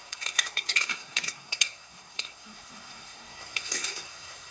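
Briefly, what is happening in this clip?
Ground pork and vegetables sizzling in a frying pan as a glass jar of spaghetti sauce is emptied into it.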